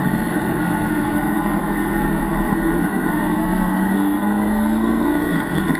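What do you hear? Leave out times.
BMW F 800 GS parallel-twin engine under way, its pitch climbing and dropping back over and over as the revs build and fall.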